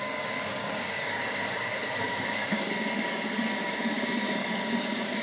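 Thermomix food processor running steadily, its blade mixing dry ingredients into a wet orange cake batter, with a constant high motor whine.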